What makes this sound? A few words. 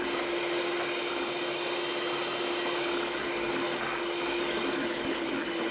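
hand mixer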